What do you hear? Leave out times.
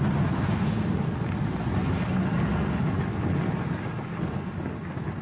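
Ford F-250 diesel pickup truck's engine running as the truck drives away down the driveway.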